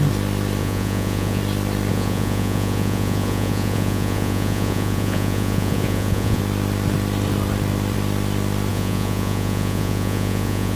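Steady low electrical hum, unchanging throughout, with a few faint clicks about five and a half to six and a half seconds in.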